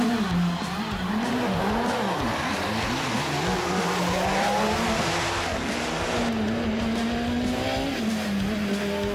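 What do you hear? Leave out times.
Rally car engine revving hard.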